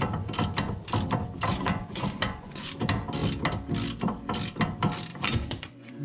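Socket ratchet clicking in short repeated runs, a few strokes a second, as a brake caliper bracket bolt is wound out.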